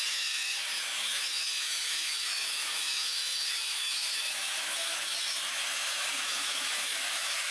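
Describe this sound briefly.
Angle grinder cutting through a grey plastic sewer pipe: a steady, unbroken grinding hiss.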